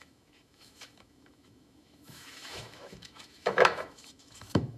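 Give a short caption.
Oracle cards being handled on a wooden table: soft slides and small clicks as cards are spread out, picked up and laid down.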